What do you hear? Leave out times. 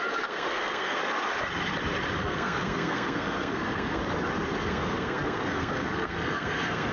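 Passenger train running, heard from an open carriage window.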